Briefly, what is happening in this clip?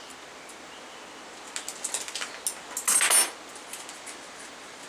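Handling noise from small hard objects at a table.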